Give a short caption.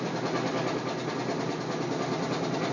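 Antique WWII high-pressure torpedo and dive air compressor running with its Ford V8 drive motor, a steady, fast, even mechanical clatter.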